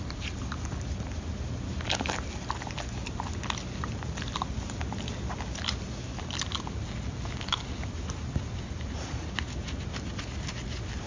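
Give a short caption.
Irish terrier chewing and gnawing a wooden stick.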